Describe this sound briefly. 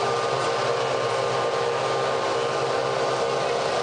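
Formula One cars' 2.4-litre V8 engines running at steady revs on the grid: a loud, unchanging drone with several steady tones and no revving.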